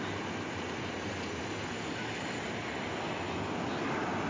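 Ocean surf breaking and washing up the beach: a steady rushing noise with no let-up.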